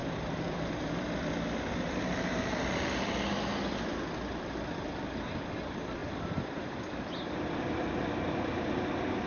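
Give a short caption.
Diesel engine of an intercity coach running as it moves off and drives slowly through the bus station, over general traffic hum.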